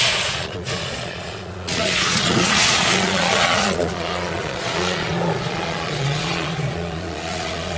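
Toyota Land Cruiser 100-series engine revving hard as the SUV slides across sand, over a hiss of spraying sand. From about one and a half seconds in, the engine note rises and falls in steps.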